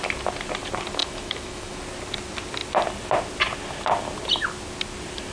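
Budgerigar pecking at and knocking small plastic toys about on a tabletop: irregular light taps and clicks, with three louder knocks a little past the middle. There is a brief high note about four and a half seconds in.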